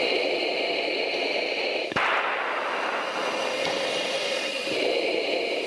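Steady rushing air and engine noise inside a fighter jet's cockpit in flight, with a single sharp click about two seconds in.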